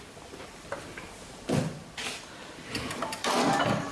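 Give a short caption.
Scattered clicks and knocks of hands handling a Juki UX8 computerized sewing machine.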